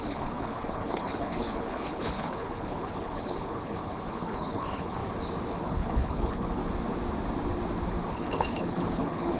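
Crickets chirping steadily in the background, with a short cluster of clicks about eight and a half seconds in.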